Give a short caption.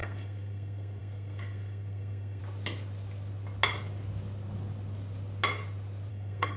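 A spoon clinking irregularly against a glass mixing bowl as a chopped salad is stirred with mayonnaise: about fifteen sharp, briefly ringing clinks at uneven intervals. A steady low hum runs underneath.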